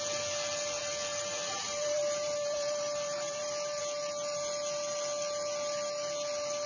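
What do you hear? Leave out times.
Wet/dry shop vacuum running steadily: a constant motor whine over a hiss of rushing air.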